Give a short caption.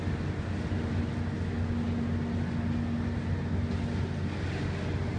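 Washing tank of a plastic milk-bottle recycling line running: a steady machinery hum from its motors and rollers over the rush of churning water.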